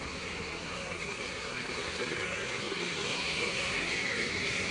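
Gas blowtorch hissing steadily as it heats a headlight housing to soften the sealant that holds the lens on.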